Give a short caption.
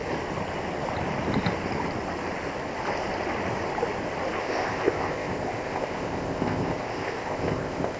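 Steady wind buffeting the microphone, over sea waves washing against shore rocks.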